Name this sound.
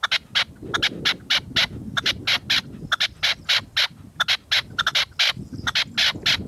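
partridge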